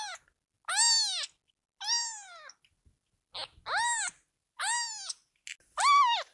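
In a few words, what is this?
kitten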